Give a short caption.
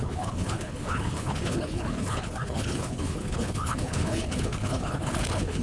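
Bus engine and road rumble heard from inside a moving bus, steady throughout, with a constant hum. People's voices chatter over it.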